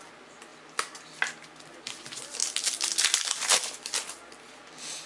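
Foil trading-card pack wrappers crinkling as cards are handled and packs opened: two sharp clicks about a second in, then a longer burst of crinkling through the middle.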